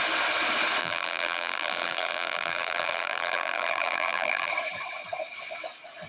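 Steady machine-room hiss on the soundtrack of a walk-through video of an indoor LED grow room, heard through a video call's shared screen. It brightens about two seconds in and fades near the end.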